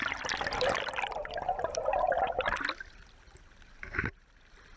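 River water splashing and gurgling over a camera mounted on a landing net as the net is scooped through the current, dense and loud for about three seconds. It drops away as the net comes up, with one short splash about four seconds in and a sharp knock at the end.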